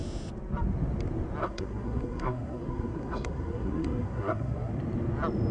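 Geese honking: a string of six short honks, about one a second.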